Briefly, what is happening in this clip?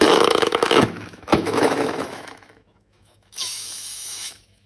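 Slime being squeezed and worked by hand.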